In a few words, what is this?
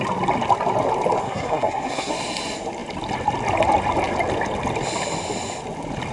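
scuba bubbles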